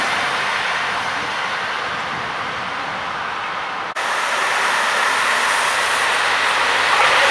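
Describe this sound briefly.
A ČD passenger train of blue-and-white coaches rolling past close by, its wheels running over the rails with a steady clatter.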